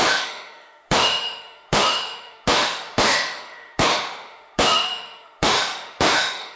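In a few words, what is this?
pistol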